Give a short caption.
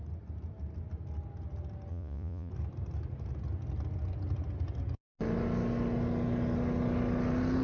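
Modified pulling tractor engine running at speed on the road.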